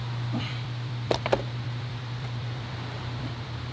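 Audi TT RS plastic engine cover being pulled up off its mounts: a sharp click as it starts to lift, then a couple more clicks about one and a half seconds in as it comes free, over a steady low hum.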